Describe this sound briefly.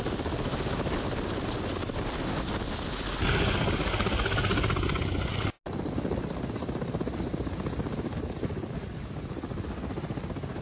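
Kamov Ka-52 attack helicopter's coaxial rotors and engines running loud and close as it lifts off and flies overhead. The sound changes abruptly several times.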